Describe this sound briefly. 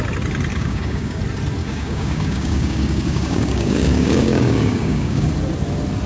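Many motorcycle engines of a mixed column of cruisers and sport bikes running together as the bikes ride slowly past in a dense pack.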